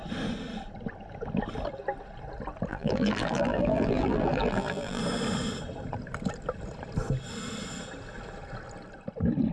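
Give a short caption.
Scuba regulator breathing underwater.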